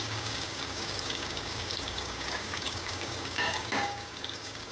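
Marinated chicken leg pieces shallow-frying in oil in a pan over a low flame: a steady crackling sizzle. About three and a half seconds in come two sharp knocks, the second with a short ring.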